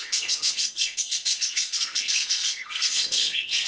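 Budgerigars chattering: a rapid, unbroken run of short high chirps and warbles, several a second, easing briefly about three seconds in.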